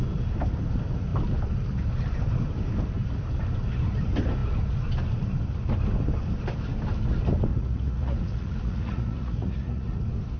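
Wind buffeting the microphone on a boat on open water: a steady low rumble, with scattered faint clicks and splashes over it.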